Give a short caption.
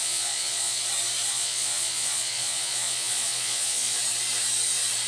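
Angle grinder grinding steel on a railroad-track anvil, cleaning up its surface: a steady, unbroken grinding hiss over the grinder motor's constant hum.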